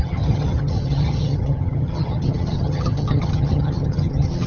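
Steady low rumble with a few faint clicks and light scraping as a plastic door trim piece wrapped in carbon-fibre vinyl is handled and turned over.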